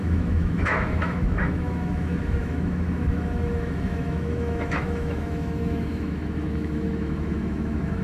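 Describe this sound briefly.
Excavator's diesel engine running steadily under load, with sharp clanks from the working machine.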